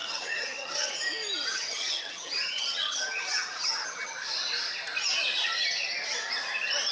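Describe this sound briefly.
Several white-rumped shamas (murai batu) singing at once, a dense, unbroken tangle of overlapping whistles, trills and quick sweeps.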